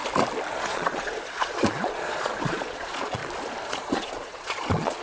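Shallow river running over stones, with irregular small splashes and drips, about two a second, from wading and a cast net being pulled through and out of the water.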